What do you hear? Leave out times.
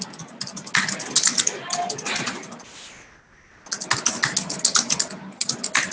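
Computer keyboard typing: several bursts of rapid keystrokes with short pauses between them.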